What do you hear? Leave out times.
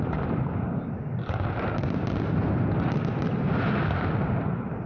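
Fireworks display: a dense, unbroken barrage of shell bursts, sharp bangs and crackle over a low rolling rumble.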